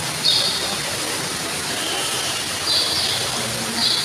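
A small bird chirps a short high call twice, about two and a half seconds apart, with a fainter, lower chirp between them, over steady background noise.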